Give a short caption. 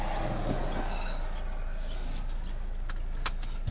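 Volkswagen diesel engine idling, heard as a steady low drone inside the car's cabin.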